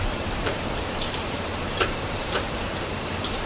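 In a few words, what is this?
cat claws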